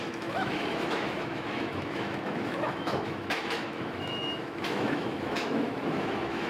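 Automatic horizontal flow wrap machine running, a steady mechanical hum with repeated sharp clacks from its wrapping and sealing mechanism. A short high beep sounds about two-thirds of the way in.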